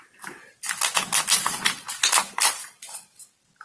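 A quick run of plastic clicks and rattles as a cordless drill's Li-ion battery pack is pushed and worked into the drill's handle, lasting about two seconds. No motor sound follows.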